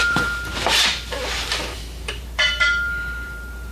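A small metal object is struck and rings with a clear, bell-like tone that dies away over about a second. There is a short scraping sound about a second in, and a second ringing strike comes a little past halfway.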